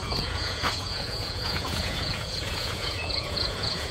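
Insect, likely a cricket, chirping in a steady high-pitched pulse of about three chirps a second.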